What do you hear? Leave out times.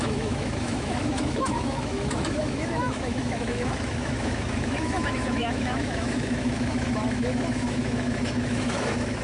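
Motorcycle engines running steadily at low speed, with faint voices mixed in.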